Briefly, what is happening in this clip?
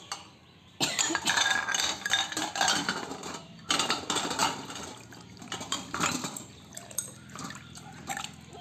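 Glass cups and a glass jar clinking against a stainless steel bowl and each other, with water sloshing, as they are dipped and moved around in a water-and-vinegar soak to clean them.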